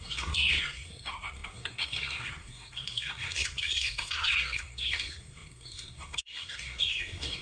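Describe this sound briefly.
Budgerigars chattering: a steady stream of warbling chirps and short squawks, with several louder bursts.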